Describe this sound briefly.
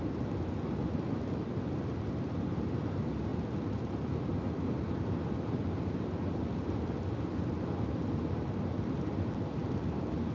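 Steady road and tyre noise of a car cruising at highway speed, heard from inside the cabin: a low, even rumble with no changes.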